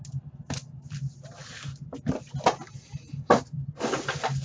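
Foil-wrapped hockey card packs crinkling and rustling as they are handled and stacked, with a few sharp clicks along the way.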